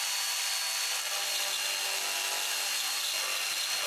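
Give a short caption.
Electric jigsaw running steadily, its blade sawing through a kitchen countertop along a painter's-taped cutout line to finish a tight corner of the sink hole. The motor's high whine holds steady throughout, shifting slightly in pitch as the saw is steered.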